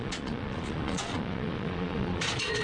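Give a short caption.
Welded steel square-tube table frame being handled and turned over on a steel bench: a few light clinks.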